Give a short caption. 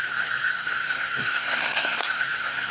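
A long-handled digging blade working into soft soil at a cricket burrow: faint scrapes and clicks.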